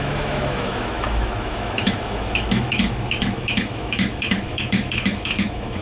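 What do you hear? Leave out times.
Wooden spoon stirring thick caramel sauce in a stainless-steel pot.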